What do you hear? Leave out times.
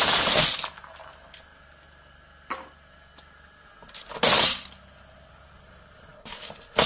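Belt-driven meat grinder running with marbles inside: a loud, fast clattering and rattling of the marbles against the auger and steel housing.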